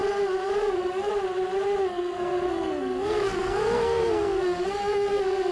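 Racing quadcopter's brushless motors (ZTW Black Widow 2204, 2300KV) and 5-inch propellers whining in flight, the pitch wavering with throttle. The pitch dips just before three seconds in, then swings up and settles again.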